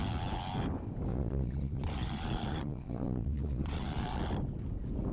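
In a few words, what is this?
fishing reel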